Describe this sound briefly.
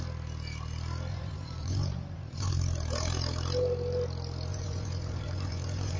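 Farmall 140 tractor's four-cylinder gasoline engine running steadily as the tractor pulls its cultivator shanks along the garden, laying off rows.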